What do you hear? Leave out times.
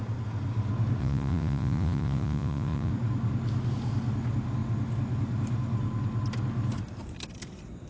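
Car driving.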